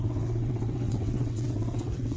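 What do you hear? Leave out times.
Guinea pig rumbling.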